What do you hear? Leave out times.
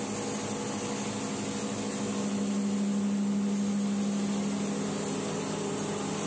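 Industrial masala (spice) pulverizer running, belt-driven by electric motors: a loud, steady hum that swells slightly a couple of times.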